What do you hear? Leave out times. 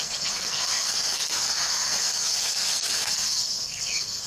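Steady high-pitched buzz of insects.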